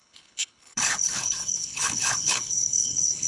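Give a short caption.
Crickets chirping in a steady, fast-pulsing high chorus, with scattered clicks and knocks from the metal hooks of a longline being handled on a box rim.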